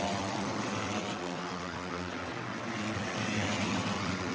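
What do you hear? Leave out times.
Moto3 race bikes' 250cc single-cylinder four-stroke engines screaming past at high revs, several overlapping, their pitch sliding up and down with gear changes and passing.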